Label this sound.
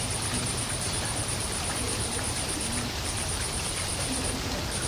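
ambient noise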